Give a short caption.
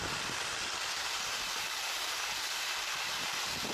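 Wind buffeting the microphone of a skier moving downhill, with skis sliding over packed snow.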